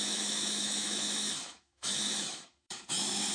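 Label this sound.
blender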